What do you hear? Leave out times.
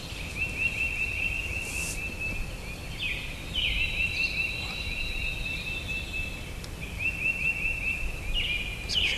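Wild turkey gobbler gobbling.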